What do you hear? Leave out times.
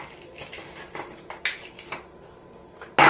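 Scattered light clicks and knocks of AA batteries and the plastic battery compartment being handled and fitted in the base of a Genie Soap II touchless soap dispenser.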